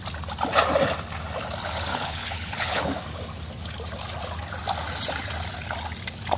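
Water trickling and splashing as a wet cast net is hauled out of shallow pond water and drains, with a few sharper splashes, the clearest a little past five seconds in.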